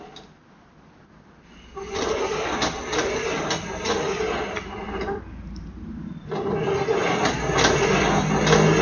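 Lego WeDo motor driving the Lego goalkeeper mechanism, its plastic gears clattering over a low hum. It starts about one and a half seconds in, stops for about a second just past the middle, then starts again and runs louder toward the end. Its speed is set by how close a hand is to the motion sensor.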